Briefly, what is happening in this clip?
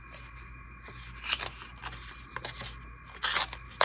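Patterned paper scraps being handled and torn by hand: soft rustling with several short, sharp rips spread through.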